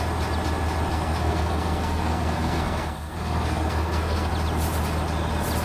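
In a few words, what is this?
tractor engine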